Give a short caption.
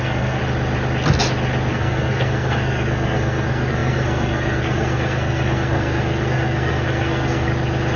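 Diesel tractor engine idling steadily.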